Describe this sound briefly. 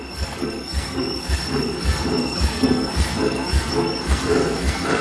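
Forge-shop machinery: a medium-frequency induction heater gives a steady high whine while a pneumatic forging hammer runs with a quick rhythmic pounding.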